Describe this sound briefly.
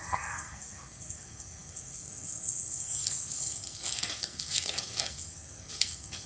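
Junglefowl roosters moving through dry leaf litter.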